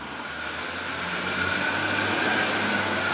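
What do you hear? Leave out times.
A Jaguar X-Type saloon driving through a multi-storey car park, its engine and tyres echoing off the concrete.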